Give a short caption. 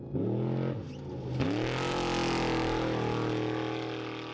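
Off-road race trucks' engines revving hard, climbing and dropping again and again as they shift and pass close by.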